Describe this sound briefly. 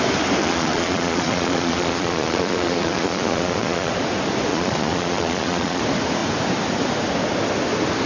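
Swollen river in flood, its fast muddy water rushing steadily.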